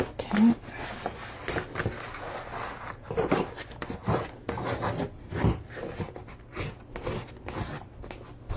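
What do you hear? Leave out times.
Sheet of heavy watercolour paper being folded and its crease pressed flat, with irregular rubbing and crackling of the paper as hands and closed scissors slide along the fold against the tabletop.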